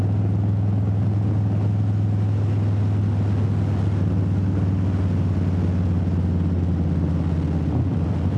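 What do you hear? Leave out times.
Motorcycle engine and wind noise heard from inside the rider's helmet, cruising steadily.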